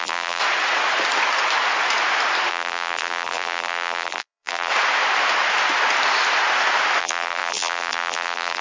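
Steady background hiss with a few faint ticks. It drops out to silence for a moment just before halfway.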